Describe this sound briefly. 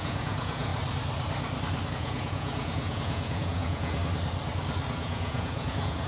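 2006 Harley-Davidson Dyna Street Bob (FXDBI) with its fuel-injected Twin Cam 88 V-twin idling steadily through the stock exhaust.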